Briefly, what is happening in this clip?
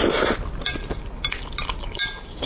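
Slurping mouthfuls of noodles in sauce and chewing, with wet mouth sounds.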